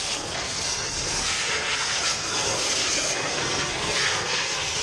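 Fire hose nozzle spraying water, just charged from the pump, giving a loud, steady rushing hiss.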